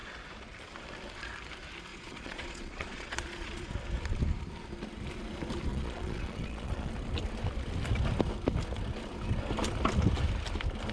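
Mountain bike riding over a dirt singletrack trail: tyres rolling on dirt with frequent small clicks and rattles from the bike. A low rumble grows louder toward the end as the ride picks up.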